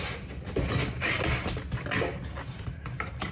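A boxed toy figure set being handled: a handful of sharp knocks and rubs of the cardboard-and-plastic packaging, the loudest about one and a half seconds in.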